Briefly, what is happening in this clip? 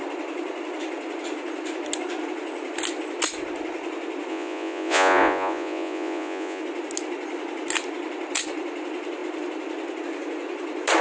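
A pistol firing film-shooting blank cartridges.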